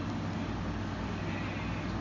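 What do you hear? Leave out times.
Steady low hum of background room noise with no distinct events.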